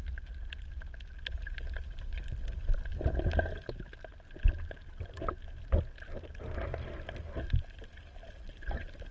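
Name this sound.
underwater water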